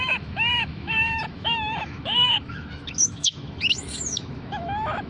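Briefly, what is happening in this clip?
Baby long-tailed macaque crying for its mother.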